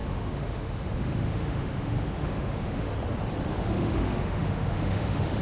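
Street traffic: the steady noise of passing cars and engines, with one vehicle's engine note rising as it accelerates in the last couple of seconds.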